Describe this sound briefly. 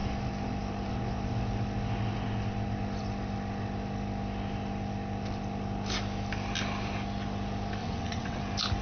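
Steady low hum at the soldering bench, with a handful of short sharp clicks and taps as the soldering iron and tools are worked on a laptop mainboard.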